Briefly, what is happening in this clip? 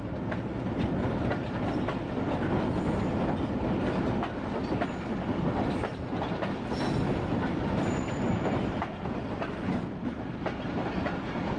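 Passenger train passing close below, the coaches' wheels running over the rail joints in a steady clickety-clack over the rumble of the moving cars.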